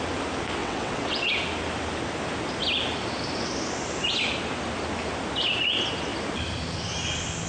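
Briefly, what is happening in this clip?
Woodland birds calling.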